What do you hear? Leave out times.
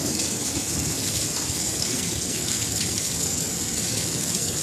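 Steady rain falling in a thunderstorm, an even hiss.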